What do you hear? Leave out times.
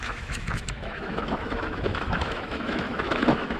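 Mountain bike riding over a rocky dirt trail: tyres crunching on gravel and stones, with a steady rushing noise and many sharp knocks and rattles as the bike goes over rocks.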